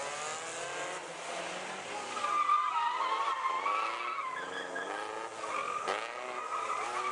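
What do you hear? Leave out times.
Small classic roadster doing smoky donuts: its tyres squeal in long wavering tones over the engine revving up and down.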